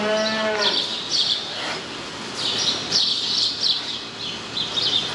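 A calf moos once, a single drawn-out call of just under a second at the start, over repeated high chirping of small birds throughout.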